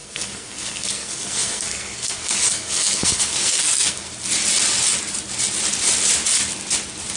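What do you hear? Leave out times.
Tissue paper and a paper gift bag rustling and crinkling in irregular short bursts as a small dog roots its head into the bag and tugs at the tissue.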